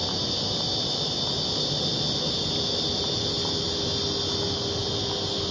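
Steady, high-pitched insect chorus, with a faint low steady hum coming in about halfway through.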